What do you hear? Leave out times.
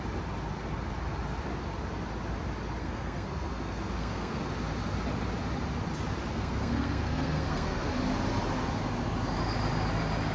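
MAN Lion's City Hybrid city bus under way, its 10.5-litre MAN D2066 diesel engine running under steady road noise.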